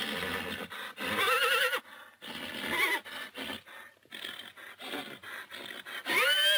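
A horse whinnying: a quavering whinny about a second in, shorter, softer calls after it, and a loud whinny near the end that rises and then falls in pitch.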